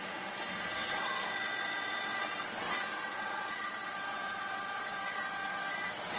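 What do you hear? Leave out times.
Homemade CNC milling machine's spindle running with an end mill cutting a metal plate: a steady high whine over cutting noise.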